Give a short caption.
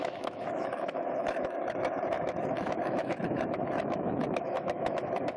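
Skateboard wheels rolling steadily over a concrete sidewalk: a constant rolling drone with frequent short clicks as the board runs over the slabs.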